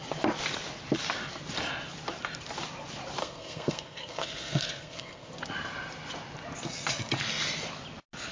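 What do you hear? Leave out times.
Wooden rolling pin rolling out thin lavash dough on a flour-dusted table, with a few sharp knocks scattered through.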